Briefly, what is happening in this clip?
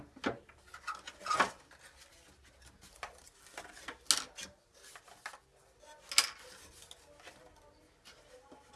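Unboxing handling noises: a cardboard box rustled and opened, and plastic comb attachments and other small parts set down on a wooden table, giving irregular knocks, clicks and rustles.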